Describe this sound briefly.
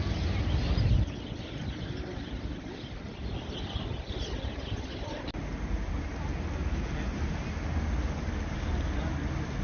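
Outdoor city street ambience: passing traffic and the voices of people around, over a heavy uneven low rumble of wind on the microphone.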